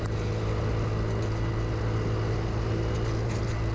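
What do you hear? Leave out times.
Off-road go-kart's small engine running at a steady, even pitch while driving, with its air filter removed, heard from the driver's seat.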